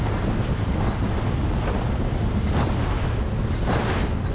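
Heavy wind buffeting the microphone over the rush of water as a boat runs through choppy sea, with a few splashes of spray off the bow.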